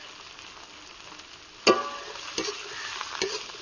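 Onion, garlic, chilli and chopped tomato frying in oil in a black kadai, with a steady sizzle. A metal spatula clangs against the pan about two seconds in, followed by a few lighter stirring knocks.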